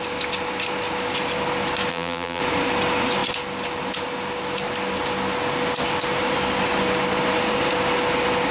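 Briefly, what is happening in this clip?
Hands pushing and turning a tape-wrapped electric ducted fan unit into a 3D-printed plastic ring: rubbing and scraping with scattered light clicks, over a steady background hum.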